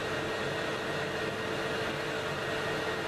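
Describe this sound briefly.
Small metal lathe running with a steady whine, turning a long thin clamp screw.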